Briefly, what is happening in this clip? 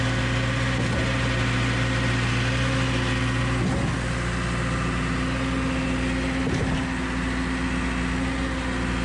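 Engine running steadily at an even speed.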